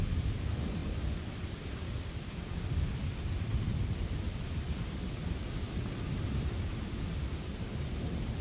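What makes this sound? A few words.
thunderstorm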